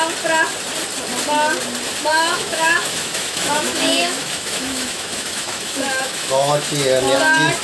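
Speech: a child's voice talking or reading aloud, with a deeper voice joining briefly near the end.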